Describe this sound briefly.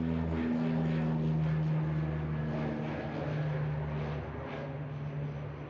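ATR 72 turboprop climbing away after takeoff.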